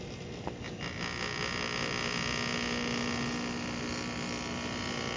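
Breville Bambino espresso machine's vibratory pump humming steadily as it pulls a double shot of espresso. There are two faint clicks a little under a second in, after which the hum grows louder and stays even.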